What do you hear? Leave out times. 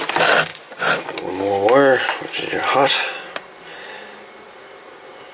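Soldering iron tinning stripped wire ends.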